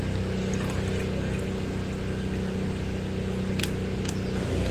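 Distant lawn mower engine running steadily, a neighbour's mowing. A couple of brief crinkles come about four seconds in as a foil packet is handled.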